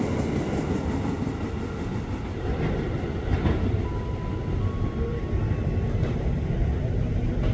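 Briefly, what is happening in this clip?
JR 205 series electric commuter train pulling out, its traction motors whining in several tones that rise steadily in pitch as it picks up speed, over the rumble of wheels on rail.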